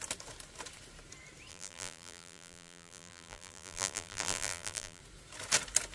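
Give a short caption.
Thin split-bamboo strips clicking, rustling and knocking against one another as they are woven by hand into a flat mat. The clatter comes irregularly.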